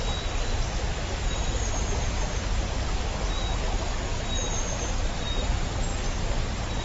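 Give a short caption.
Gently flowing creek water with birds chirping.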